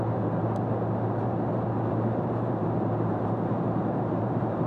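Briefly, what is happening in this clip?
Steady cabin noise of a Boeing 747-400 in flight, heard from a window seat: an even rush of airflow and engine noise from its four GE CF6-80C2 turbofans over a constant low drone.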